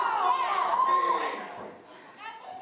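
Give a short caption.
High-pitched voices shouting and calling out around a wrestling ring.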